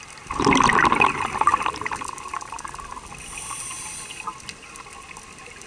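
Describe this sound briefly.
Underwater sound of a scuba diver breathing through a regulator.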